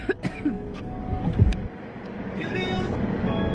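A woman with a cold coughing and clearing her throat in a car cabin, over steady car noise that grows a little louder in the second half.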